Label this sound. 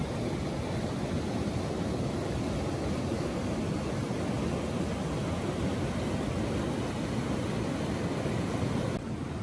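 stream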